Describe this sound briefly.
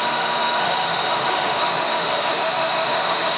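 Rice crust snack food extruder running steadily: its electric motor and screw drive give a loud, even machine noise with a steady high-pitched whine.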